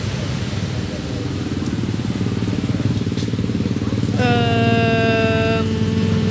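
A steady low engine rumble, like an idling motor, runs throughout. About four seconds in, a held pitched tone starts, falling slightly at first.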